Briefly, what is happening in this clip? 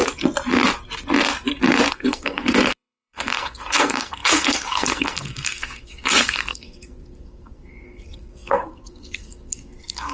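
Close-miked crunching and chewing as spicy marinated raw crab is bitten and eaten from the shell, with many sharp crunches in quick runs.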